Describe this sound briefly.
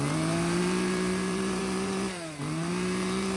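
Two-stroke gasoline chainsaw running after a pull start. It is revved in short blips.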